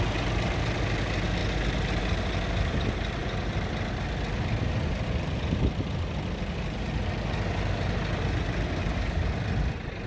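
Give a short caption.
Diesel engine of a 2018 Scania R tractor unit idling steadily.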